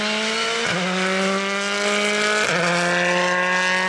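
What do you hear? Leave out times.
Rally cars on a special stage, passing one after another at full throttle. Each engine climbs in pitch and drops back at every upshift.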